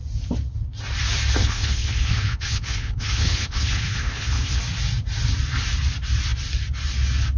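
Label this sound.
paper rubbing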